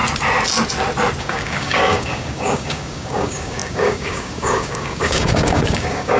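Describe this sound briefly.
Old English sheepdog scratching itself, a quick run of scraping strokes.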